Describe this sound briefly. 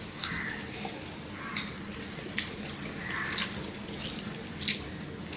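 Eating by hand: wet chewing and lip smacks, with short clicks of fingers and food on china plates, over a steady low hum.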